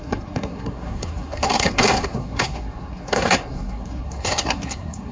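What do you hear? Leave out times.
Outboard water pump housing being pushed and twisted down over the driveshaft onto the gearcase as the new impeller goes in.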